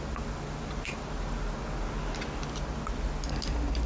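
A few small, sharp metallic clicks as the padlock's brass plug and its retaining C-clip are handled and worked at, the sharpest about a second in.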